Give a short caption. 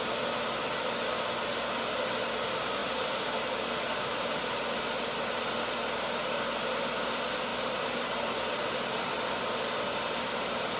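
Sprinkler system pump running: a steady hum with hiss that does not change.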